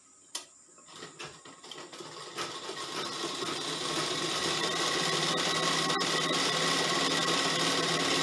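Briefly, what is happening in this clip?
Sewing machine stitching a seam joining two fabric panels.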